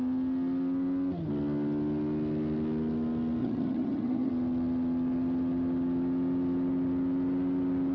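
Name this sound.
race car engine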